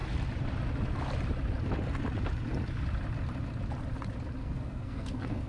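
Steady wind rumble on the microphone and sea water washing around a small open fishing boat.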